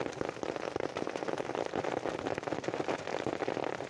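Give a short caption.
Hailstorm: hailstones falling onto grassy pasture ground, a dense, steady clatter of countless small impacts.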